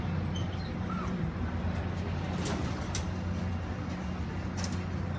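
Steady low machine hum, typical of fairground generators and ride machinery, under general outdoor noise, with a few sharp clicks about two seconds in and near the end.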